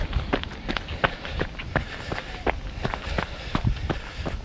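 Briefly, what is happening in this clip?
Running footsteps on a leaf-strewn dirt trail, a quick even beat of crunching footfalls throughout, over a low rumble.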